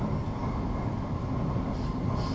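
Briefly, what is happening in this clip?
Onboard sound of a Siemens-built SMRT C651 metro train running at speed: a steady rumble of the wheels on the rails with a faint steady whine from the traction equipment, and scattered short clicks from the track.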